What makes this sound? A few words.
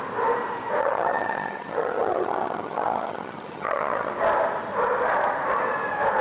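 dog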